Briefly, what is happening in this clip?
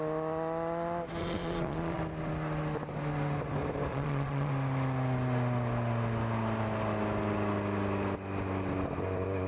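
Kawasaki Z900's inline-four engine through a Zard full exhaust system, heard on board while riding.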